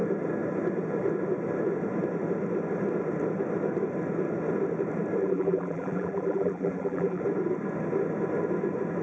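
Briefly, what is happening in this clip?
Steady cabin noise of a Boeing 777-200 climbing after takeoff: the drone of its jet engines and the rush of air, heard from a seat over the wing, with a few faint steady tones above it.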